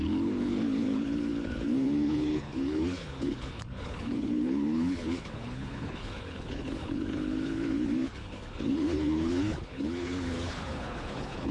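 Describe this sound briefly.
Dirt bike engine heard from on the bike while trail riding, its revs rising and falling again and again as the rider works the throttle and gears.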